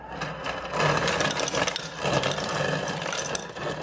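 LG InstaView refrigerator's door ice dispenser on the crushed-ice setting: the crusher motor hums while crushed ice rattles down into a glass. It starts a moment in and gets louder about a second in.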